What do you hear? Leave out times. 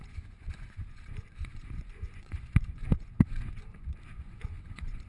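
Mountain bike descending a dirt trail covered in dry leaves, heard from a camera on the rider: a steady rumble of tyres and wind on the microphone, with frequent knocks and rattles of the bike over bumps.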